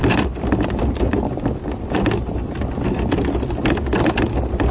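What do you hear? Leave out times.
Tramper electric off-road mobility scooter driving over a rutted chalk track: a continuous rumble of tyres and drive, with many small knocks and rattles as the scooter jolts over the ruts.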